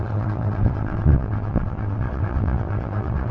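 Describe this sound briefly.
Steady low hum of workshop machinery.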